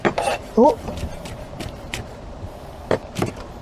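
A knife and plastic cutting board clicking and knocking against the rim of a cooking pot as chopped vegetables are scraped off the board into it. The sharp clicks come in a scattered series, the loudest about three seconds in.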